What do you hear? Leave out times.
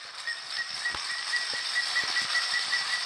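Clockwork motor of a tinplate toy locomotive whirring as it runs across a wooden floor, with a fast, even ticking.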